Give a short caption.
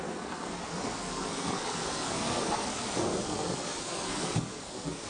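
Torrential rain driven by strong storm wind, a dense and steady downpour.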